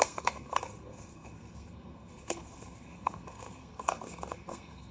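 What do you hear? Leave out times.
A small jar with a plastic screw lid being handled and twisted, giving scattered sharp clicks and taps over a steady low hum.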